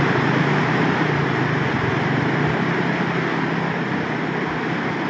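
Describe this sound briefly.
Floodwater rushing in a swollen stream, a steady rush of noise, with a faint low hum underneath.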